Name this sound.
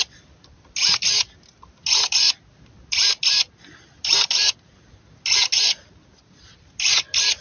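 scraping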